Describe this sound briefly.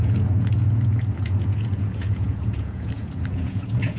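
Four-week-old American bully puppies whimpering and yipping in short high squeaks.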